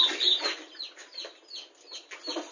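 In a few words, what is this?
chicken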